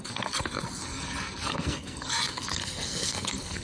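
A rolled paper letter rustling and crinkling as it is unrolled and flattened by hand, with many small sharp crackles.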